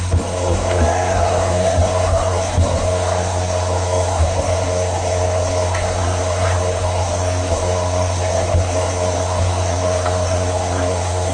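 Steady low electrical hum. About half a second in, a higher drone with several overtones joins it, slides down in pitch over a couple of seconds, then holds a steady pitch, like a motor settling to speed.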